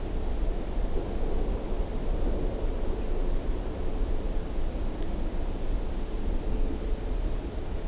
Soundscapes > Urban
VEHCnst Distant construction machine in the forest with winter birds Lösen, Sweden
Recorded 15:14 12/01/26 Out in the forest what I think is an excavator or other construction vehicle is heard moving heavy things around, probably a couple hundred meters away. It’s quite quiet otherwise, though birds such as goldcrests and later a great tit and nuthatch call. Zoom H5 recorder, track length cut otherwise unedited.
Stereo, Birds, Daytime, Construction, Quiet, Karlskrona, Distant, Forest, Pine, Machine, Nuthatch, Vehicle, Goldcrest